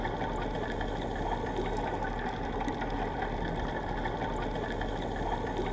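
Steady, muffled underwater noise picked up by a GoPro Hero 4 inside its waterproof housing, with a few faint scattered clicks.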